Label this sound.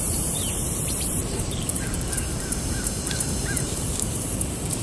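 birds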